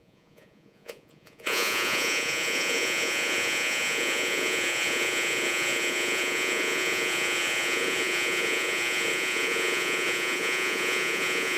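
Countertop electric blender blending a strawberry milkshake: a couple of faint clicks, then the motor starts just under two seconds in and runs steadily at full speed.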